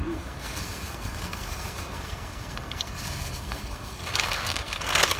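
Steady low rumble inside a car, with a brief burst of rustling about four seconds in.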